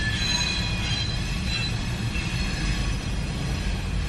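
Freight train rolling past: a steady low rumble, with high-pitched wheel squeal that fades out about two seconds in.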